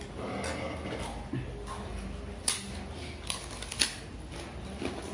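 Cutlery clinking and scraping against plates and bowls during a meal, with a few sharp clinks, the loudest about two and a half seconds in and two more about a second later.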